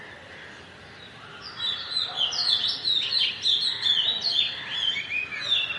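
A bird singing a fast run of short, high chirps that starts about one and a half seconds in, over faint outdoor background noise.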